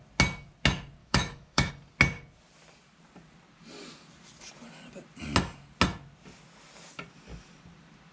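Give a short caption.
Hand hammer striking the rivets that hold a new lining onto a David Brown 996 tractor's brake shoe, which is clamped in a bench vise, setting the rivets.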